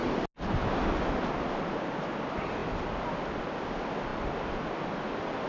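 Steady rush of the Virgin River's flowing water in a narrow canyon, an even noise with no distinct events. It cuts out for an instant just under half a second in, then carries on slightly quieter.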